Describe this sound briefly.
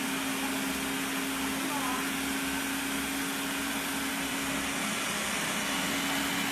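Food processor motor running loud and steady, chopping cauliflower florets down into a fine, rice-like hash.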